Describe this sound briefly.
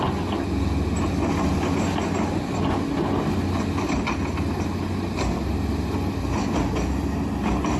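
Diesel engines of a tracked excavator and a Komatsu D85EX bulldozer running steadily under load.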